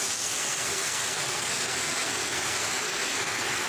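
Heavy rain pouring down: a loud, steady rushing hiss with no let-up.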